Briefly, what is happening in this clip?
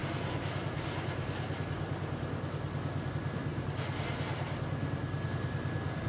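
Loaded flatcars rolling slowly, wheels clicking and knocking over rail joints and the crossing.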